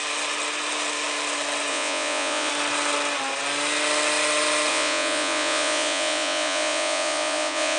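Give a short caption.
Countertop blender on its crumb setting, grinding graham crackers into crumbs.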